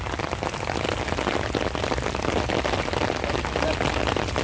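Heavy rain falling onto wet pavement: a dense, steady patter of many drops.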